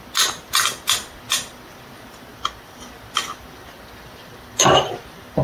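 Wooden spoon clicking and tapping against a small ceramic dish and the rim of a plastic mixing bowl while scraping the dish out: a handful of sharp, separate clicks, then a louder knock about four and a half seconds in.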